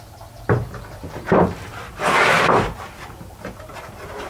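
Loose wooden planks being laid onto a bed frame: two knocks of board on wood, then a board sliding across the slats for under a second and ending in a sharp knock.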